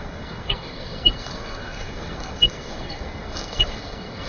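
Radio-telemetry receiver beeping with the pulses from a coyote's radio collar, picked up on a handheld Yagi antenna: five short, identical high beeps at irregular gaps of about a second.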